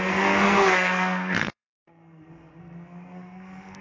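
Mercedes-AMG A45's turbocharged four-cylinder engine, fitted with an HG Performance Stage 2 F1 aftermarket exhaust, pulling hard with rising pitch as the car comes close and loud. The sound cuts out suddenly a little under two seconds in, and after a brief gap the engine is heard again, fainter and steady.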